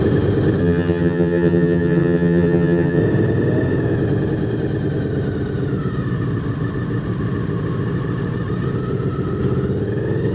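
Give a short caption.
Honda VFR800's V4 motorcycle engine running.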